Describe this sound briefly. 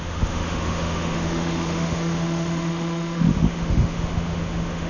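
Electric wall fan running close by: a steady hum under an even rush of air, with irregular low rumbles from the airflow on the microphone.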